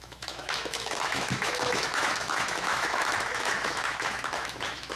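Congregation applauding: many hands clapping, building up over the first second and tapering off near the end.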